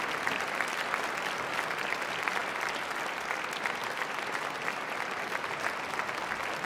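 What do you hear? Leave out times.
Large concert-hall audience applauding steadily, a long ovation that gradually eases off in loudness.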